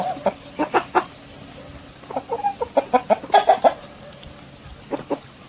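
A flock of chickens clucking in short, scattered calls while pecking at food, with a quicker run of louder clucks a little past halfway.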